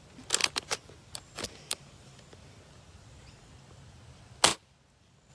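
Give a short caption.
Gel blaster test-firing gel balls.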